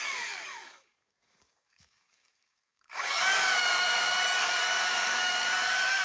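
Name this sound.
chainsaw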